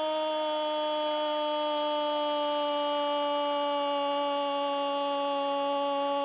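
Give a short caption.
A football commentator's drawn-out goal cry, one long "gooool" held on a single steady pitch, announcing a goal.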